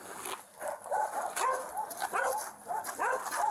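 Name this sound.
dog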